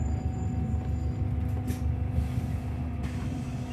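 Volvo B5LH hybrid bus driving along, heard inside the passenger cabin: a steady low drivetrain rumble with a steady hum. A thin high whine runs through about the first second and a half, and a short hiss comes about two and a half seconds in.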